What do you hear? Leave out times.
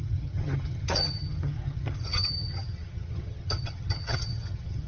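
Metal parts clinking against each other.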